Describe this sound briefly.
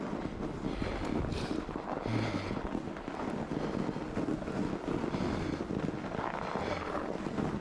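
Norco Bigfoot fat bike rolling along a packed-snow singletrack: a steady rumble from the wide knobby tyres and drivetrain, with wind buffeting the microphone.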